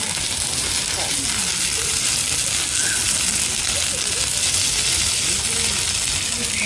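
Meat sizzling on a grill over an open wood fire: a steady hiss with a couple of sharp pops, one about three and a half seconds in.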